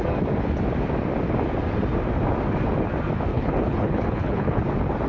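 Steady wind rushing over the microphone of a moving vehicle, mixed with the vehicle's road and engine noise as it drives along.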